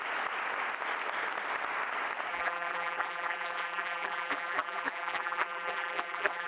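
Audience applauding: many people clapping continuously.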